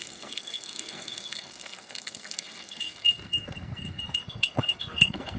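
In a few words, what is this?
bell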